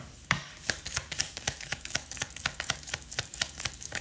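Rapid, irregular light clicks and taps, several a second, with two louder knocks in the first half-second.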